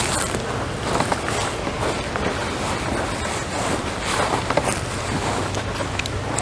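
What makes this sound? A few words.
footsteps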